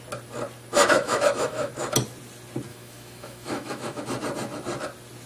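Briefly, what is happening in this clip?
Fine barrette needle file (a number 4 cut) rasping across a ring shank to knock off the raised solder at the sizing seam.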